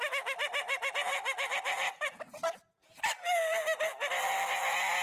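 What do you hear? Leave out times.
Staffordshire Bull Terrier 'talking'.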